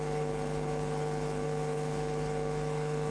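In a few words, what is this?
mains hum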